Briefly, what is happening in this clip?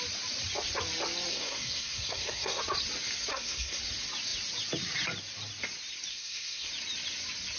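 Chickens clucking in the background over a steady high hiss.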